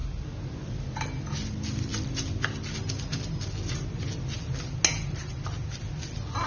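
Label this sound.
utensil on bowl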